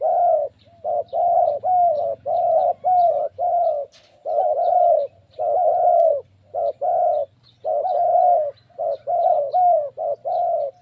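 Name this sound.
dove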